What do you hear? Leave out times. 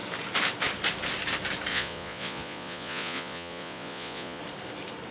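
Newspaper crackling and rustling in quick bursts as small dogs scrabble and dig on it with their paws.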